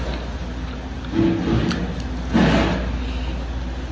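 Fingers picking sushi out of a clear plastic clamshell takeout tray, with light handling and rustling of the plastic and two brief louder handling noises about a second and a half and two and a half seconds in, over a steady low hum.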